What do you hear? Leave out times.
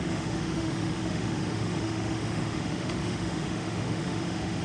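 Boeing 747-400's General Electric CF6-80C2 turbofans running at low taxi thrust, heard inside the cabin over the wing: a steady hum with a few low, even tones over a constant rushing hiss.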